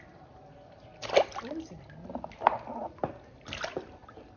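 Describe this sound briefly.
Water splashing and dripping in a tub of live fish as hands stir the water, in short irregular bursts.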